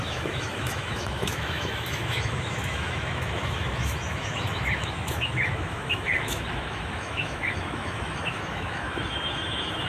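Outdoor background noise: a steady low rumble, with a handful of short, high chirps about four and a half to seven and a half seconds in.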